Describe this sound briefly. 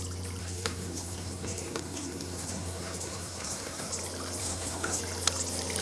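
Water trickling and splashing steadily in an above-ground swimming pool, over a low steady hum, with a few sharp ticks.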